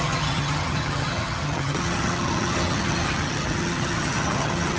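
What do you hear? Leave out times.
Street traffic: motorbike and car engines running steadily.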